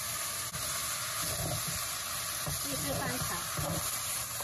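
Vegetables stir-frying in a hot nonstick wok: a steady sizzle. From about one and a half seconds in, a wooden spatula scrapes and knocks against the pan as it tosses them.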